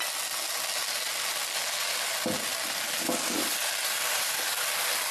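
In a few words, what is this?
frying food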